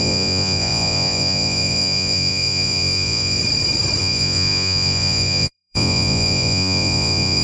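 Outdoor ambience: a steady high-pitched whine over a rough, rumbling noise, cutting out completely for a moment near six seconds.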